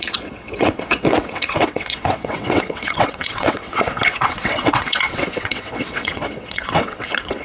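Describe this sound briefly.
Close-up chewing of crispy boneless fried chicken.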